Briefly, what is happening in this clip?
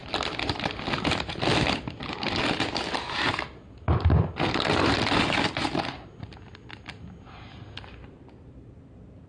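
Clear cellophane packaging bag crinkling and crackling as it is handled.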